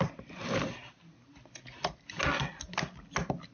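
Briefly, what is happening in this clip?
Blue fluffy slime made of glue, shaving foam and borax, squeezed and stretched by hand, giving irregular sharp clicks and pops with a few longer squishes.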